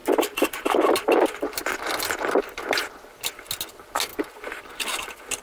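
Light metallic clicks and rattles of hand tools and brake-line fittings being handled during motorcycle brake-line work, in short irregular bursts, with one sharper click about four seconds in.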